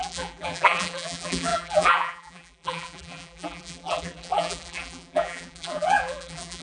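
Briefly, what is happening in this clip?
Small dog barking and yipping excitedly in many short barks while it plays at batting a balloon.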